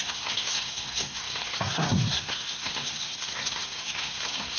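Chopped spring onion stalks sizzling and crackling steadily in hot oil in a frying pan, for a stir-fried thoran. A short low sound comes a little over one and a half seconds in.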